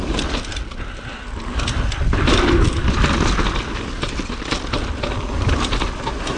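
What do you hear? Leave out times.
A downhill mountain bike rides fast over a dirt jump trail, with wind rumbling across the on-board microphone. Clicks and knocks come from the bike as its tyres and suspension hit the dirt.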